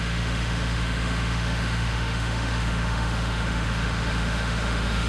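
Aircraft tow tractor's engine running steadily while pulling an aircraft, a constant low-pitched drone with no change in speed.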